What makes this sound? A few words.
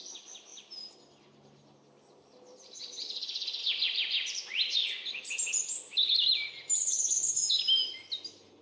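birds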